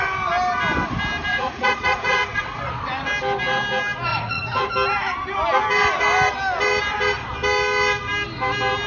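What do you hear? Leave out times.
Car horns honking from passing vehicles.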